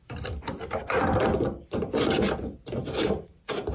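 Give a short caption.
Plastic lint filter of a washing machine's drain pump being pushed back into its housing and twisted home, the plastic scraping and rubbing in bouts.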